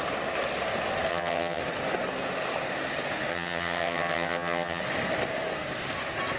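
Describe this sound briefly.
Bobcat 773 skid steer's Kubota four-cylinder diesel engine running steadily.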